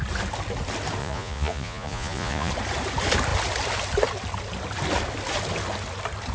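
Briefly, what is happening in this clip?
Wind buffeting the microphone in uneven gusts over a low steady rumble, with waterside ambience beneath.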